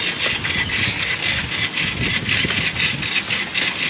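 Riding a bicycle along a paved street: a continuous, uneven low rumble of wind on the microphone and road noise.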